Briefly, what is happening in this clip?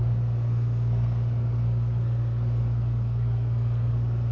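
A steady low hum that does not change, drowning out any sound of the cats eating.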